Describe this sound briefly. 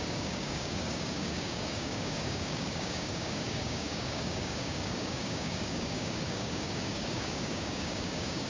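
Steady rushing of a river, one constant even noise with no breaks.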